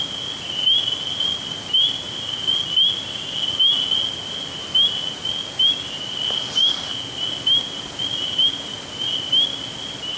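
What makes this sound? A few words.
animal chorus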